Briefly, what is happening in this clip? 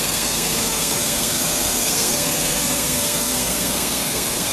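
Steady industrial machinery noise in a can-making factory: a constant hum and rushing hiss.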